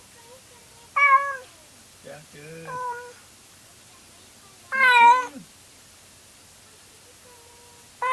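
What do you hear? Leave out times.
Domestic cat meowing repeatedly, about eleven calls.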